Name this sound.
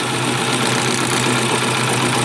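milling machine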